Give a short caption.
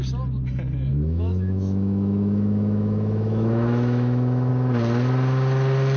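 Nissan 350Z's 3.5-litre V6 heard from inside the cabin while driving. The engine note wavers through a few shifts.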